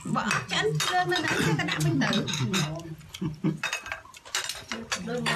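Metal tongs and utensils clinking and knocking against a plate as food is served, in a series of sharp clicks. A man's voice is heard through about the first three seconds.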